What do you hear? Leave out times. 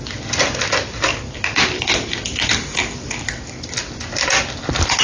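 Two kittens eating dry kibble: irregular short crunches and clicks as they chew the hard pieces.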